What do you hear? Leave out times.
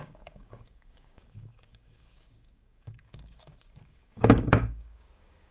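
Handling noises as caked dry mud is broken away from a rusty antique meat grinder: scattered crumbling, crackling and small knocks of dirt and metal.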